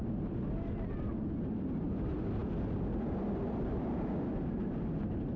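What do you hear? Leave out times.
Onboard roller-coaster ride on Kumba, a steel looping coaster. Loud, unbroken wind rush and rumble of the train running along the track.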